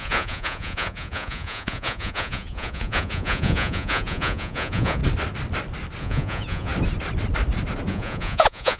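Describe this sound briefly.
Clothing scraping and rustling against the microphone of a body-worn camera, over a low wind rumble, as the wearer walks on dry, loose dirt.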